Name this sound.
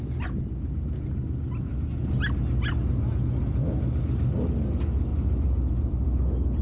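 dog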